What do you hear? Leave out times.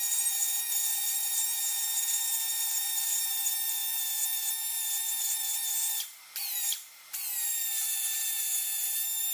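High-speed rotary tool with a carbide burr grinding down a weld bead on cast aluminum, a high-pitched whine that stops and starts a few times.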